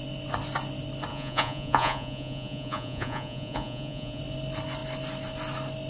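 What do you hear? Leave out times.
Kitchen knife cutting raw lamb into small cubes on a plastic cutting board.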